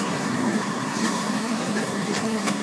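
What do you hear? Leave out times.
Large tracked hydraulic excavator's diesel engine running steadily, a constant mechanical hum.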